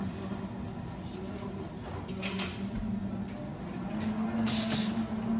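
Espresso bar at work during a busy café shift: a steady machine hum under the clatter of cups and equipment, with a short, loud hiss about four and a half seconds in.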